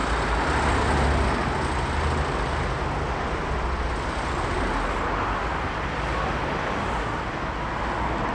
Berlin: Messpunkt Kottbusser Damm / Boppstraße - Klangvermessung Kreuzkölln ::: 08.05.2008 ::: 08:55
Berlin, Germany